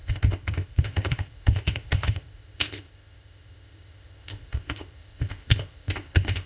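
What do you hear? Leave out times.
Typing on a computer keyboard in two runs of keystrokes.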